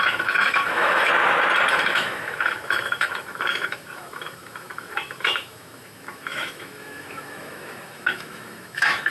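Metal clicking and rattling from a homemade steel drill vise being worked by hand: dense ratchety ticks for the first couple of seconds, thinning to scattered clicks, then a few sharp metal clinks near the end.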